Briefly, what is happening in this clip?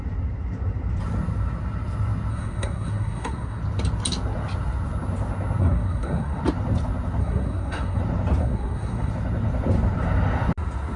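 Interior running noise of a Kintetsu Hinotori express train: a steady low rumble with a few light clicks.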